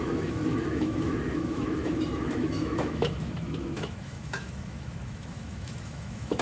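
Noodles frying in a wok over a gas wok burner's steady rush, with several sharp clacks of a metal ladle striking the wok. The burner's low rush drops away for a few seconds past the middle and comes back near the end.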